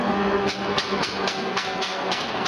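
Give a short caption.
CP Class 2000 electric multiple unit running, heard from on board.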